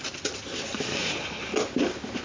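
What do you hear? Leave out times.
Hands rummaging inside a leather camera case: soft rustling and rubbing, broken by a handful of light clicks and knocks as small metal items inside are moved about.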